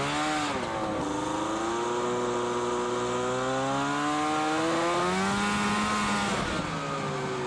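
Snowmobile engine running under changing throttle: its pitch dips sharply and recovers about half a second in, climbs slowly, then drops again near the end.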